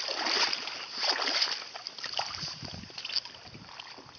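Shallow seawater sloshing and splashing over pebbles and rocks at the water's edge, in irregular soft surges.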